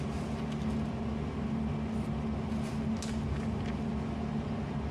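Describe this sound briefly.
A steady low mechanical hum.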